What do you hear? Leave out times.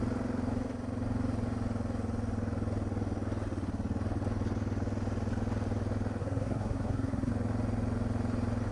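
Suzuki DR650's single-cylinder engine running at steady revs while the bike is ridden.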